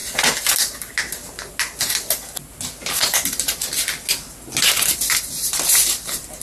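Sheet of origami paper being folded and creased by hand: faint, irregular rustles and crisp crackles as the paper is pressed and flattened.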